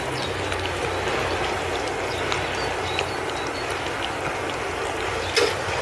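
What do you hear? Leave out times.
Two cats eating from a plastic tub.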